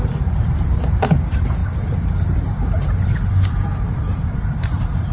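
Goats browsing leaves off a branch, tearing and chewing, with one sharp snap about a second in, over a steady low rumble.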